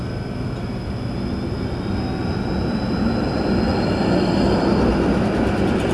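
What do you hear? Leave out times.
Tram passing close by on street rails.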